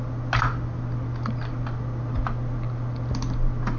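A few scattered clicks of computer keyboard keys and a mouse being worked, over a steady low hum.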